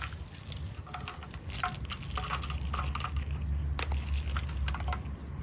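Shredded cheese being sprinkled by hand onto slider buns in an aluminium foil pan: scattered light taps and crinkles, with two sharper clicks, over a steady low hum.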